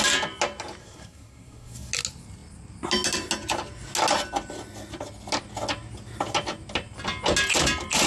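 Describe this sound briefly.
Red cordless power tool with a socket running in short bursts against a hitch mounting bolt and nut, snugging the receiver hitch to the car's underside, with metal clanks from the socket and bolt.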